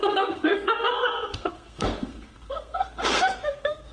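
Two women laughing in short bursts, one of them through a mouthful of sushi, with a single thump about two seconds in.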